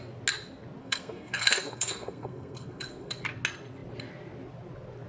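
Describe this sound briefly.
A spoon clinking and scraping against a small glass bowl as cream is scraped out of it into a pan.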